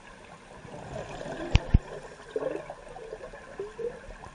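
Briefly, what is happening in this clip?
Scuba regulator breathing heard underwater.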